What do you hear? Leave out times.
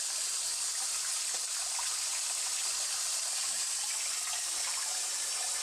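Tap water gushing steadily from a faucet into a deep utility sink, filling it as a warm-water bath.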